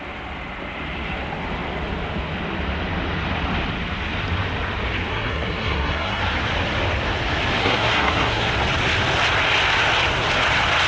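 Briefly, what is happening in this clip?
Airbus A380's four Rolls-Royce Trent 900 turbofans during landing and rollout: a steady jet-engine rush that grows steadily louder as the aircraft comes nearer.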